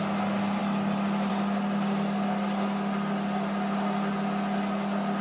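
Horizontal metal-cutting band saw running steadily, its motor giving a constant hum under an even hiss, as the blade chops off the bar stock.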